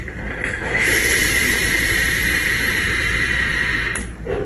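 Air drawn through a Noct Boro box mod's 3 mm airflow pin during a hit: a steady hissing draw of about three seconds, preceded by a short click. The airflow is normal and smooth.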